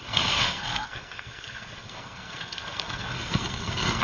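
Close handling noise: rustling and light plastic clicks as a small plastic fly box is handled and put away, loudest in the first second. A low rumble of wind on the microphone grows toward the end.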